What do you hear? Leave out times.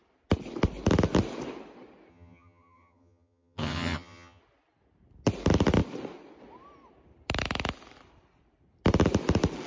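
Aerial fireworks bursting overhead.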